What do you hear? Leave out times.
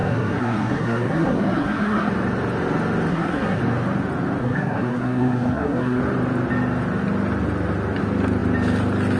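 Steady hum and rumble of motor vehicle engines running, with the engine note shifting now and then.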